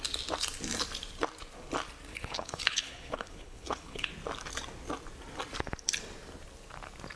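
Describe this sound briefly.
Close-up crackling and clicking of boiled eggshells being cracked and peeled by hand.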